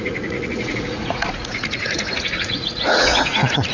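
Crickets chirring in a faint, steady pulsing trill. About three seconds in, a sudden louder burst of splashing and rustling as a fish is struck and lifted out of the reeds on a float rod.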